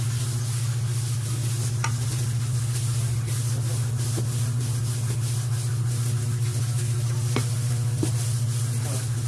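Steady low hum under faint rubbing as a stainless steel tumbler is rolled over a slice of white bread to flatten it, with two light clicks, about one and a half seconds in and near the end.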